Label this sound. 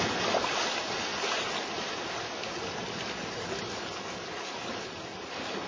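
river rapids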